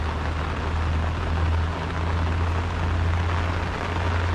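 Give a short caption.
Steady rain falling on an umbrella overhead and on the surrounding plants and wet paths, an even hiss of countless drops.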